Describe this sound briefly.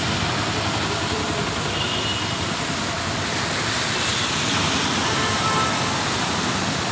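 Traffic on a rain-soaked road: a steady hiss of tyres on wet tarmac.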